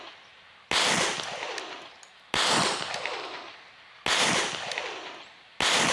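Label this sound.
pistol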